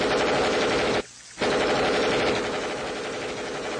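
Automatic weapon fire in two long bursts, broken by a short pause about a second in; the second burst eases into quieter, continuing firing.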